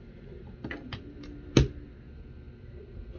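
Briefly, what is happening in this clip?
A few light clicks and taps of an eyeshadow palette and makeup brush being handled.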